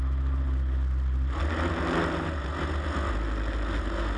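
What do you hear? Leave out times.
Onboard sound of a racing hydroplane under way: its engine runs loud and steady.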